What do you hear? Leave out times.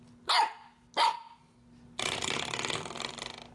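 Corgi puppy barking in short, sharp yaps.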